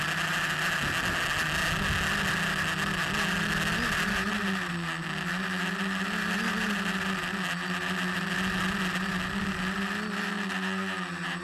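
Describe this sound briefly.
SK450 quadcopter's brushless motors and propellers buzzing close up from the on-board camera, a steady hum whose pitch wavers up and down with throttle changes.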